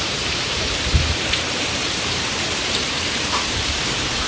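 Steady rain falling, an even hiss of drops. About a second in there is one brief low thump.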